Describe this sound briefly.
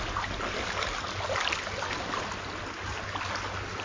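Calm sea water lapping and trickling among shoreline rocks, a steady wash with many small irregular splashes.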